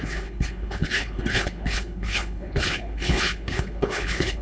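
Silicone spatula scraping buttered graham cracker crumbs out of a plastic bowl into a glass baking dish. It makes a run of short, faint scrapes, two or three a second.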